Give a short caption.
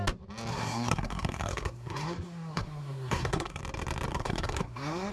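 R33 Nissan Skyline's engine being revved hard again and again while the car stands still.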